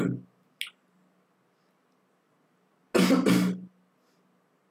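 A man coughing: one short cough at the start, then a double cough about three seconds in.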